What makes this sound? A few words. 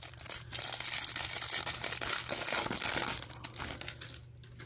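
foil wrapper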